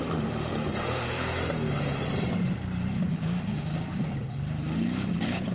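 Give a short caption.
Off-road buggy engine revving hard, its pitch rising and falling repeatedly with the throttle.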